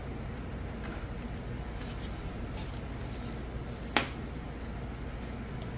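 Plastic mixing cups and tools being handled on a work mat: a few faint clicks, then one sharp click about four seconds in, over a steady low hum.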